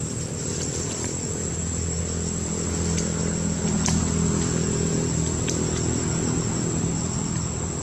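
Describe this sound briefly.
Insects droning in a steady, high-pitched whine over a low hum.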